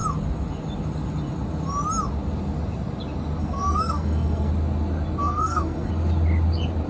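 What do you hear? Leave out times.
Male Asian koel calling.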